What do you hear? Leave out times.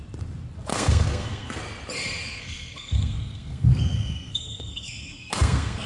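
Badminton doubles rally in an echoing hall: rackets striking the shuttlecock and shoes squeaking and thudding on the court floor.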